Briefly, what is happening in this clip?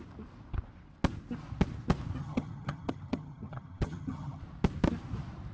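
Fireworks display.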